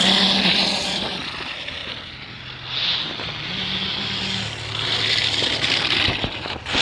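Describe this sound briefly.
Radio-controlled short-course truck converted to a snowmobile, driven in repeated bursts of throttle.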